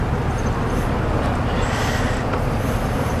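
Yamaha MT-07's parallel-twin engine idling steadily through an M4 full exhaust, a low even sound that starts a moment in after a brief silence.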